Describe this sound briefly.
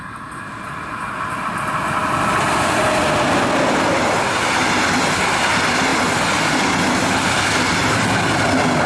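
Electric locomotive hauling a rake of double-deck regional coaches past at close range.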